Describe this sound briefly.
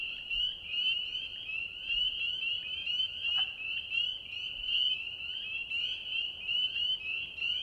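Chorus of spring peepers: many frogs calling at once, a dense, unbroken stream of short, high, upward-sliding peeps that overlap into a jingling sound.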